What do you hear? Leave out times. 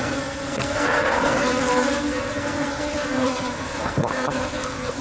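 Flies buzzing in a steady drone around a dead rhino. Several louder bursts of a man's sobbing breaths break through.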